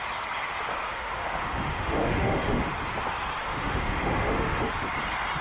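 Peppercorn A1 three-cylinder Pacific steam locomotive 60163 Tornado approaching along the track. Its running noise grows louder about one and a half seconds in.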